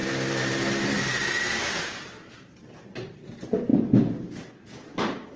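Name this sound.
drill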